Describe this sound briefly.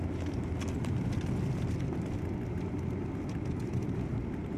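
Car engine and road noise heard from inside the cabin while driving on snow.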